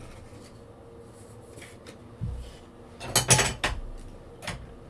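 Hard plastic clicks and clatter as a plastic card stand is set down on the table and a top-loaded trading card is slotted into it. A soft thud comes first, then a quick cluster of knocks about three and a half seconds in, the loudest part, and a single click a second later.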